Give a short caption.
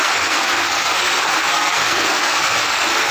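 A steady, even rushing hiss that does not change.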